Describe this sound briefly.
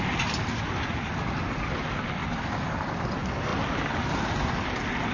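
Several cars speeding across a gravel lot.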